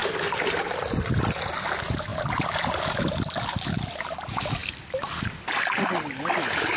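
Shallow river water sloshing and splashing around the legs of someone wading, over an uneven low rumble that rises and falls.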